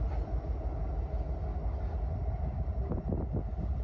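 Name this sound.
freight train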